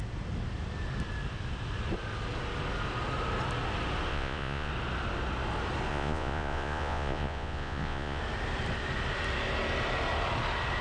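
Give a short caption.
Motorbike ride through street traffic: the steady rumble of engines and road noise, with other vehicles passing.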